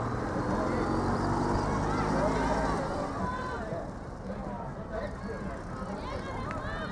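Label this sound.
crowd voices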